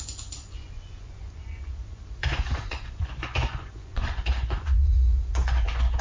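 Typing on a computer keyboard in short runs of keystrokes. A quick flurry comes at the very start, then bursts of typing about two and a half seconds in, after four seconds, and near the end.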